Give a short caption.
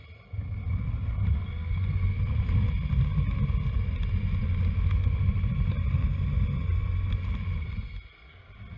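Reversing beeper of a radio-controlled model vehicle's sound unit: short, evenly spaced beeps in several spells, over a low rumble that comes and goes.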